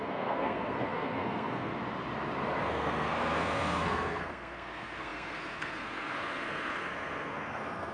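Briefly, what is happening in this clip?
Jet engines of a Boeing 767-300 on landing approach: a loud, steady rush.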